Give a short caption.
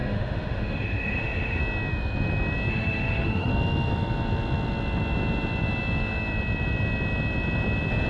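A model plane's motor and propeller whining steadily with a high pitch that creeps slightly upward, heard from an onboard camera, with wind rushing over the camera.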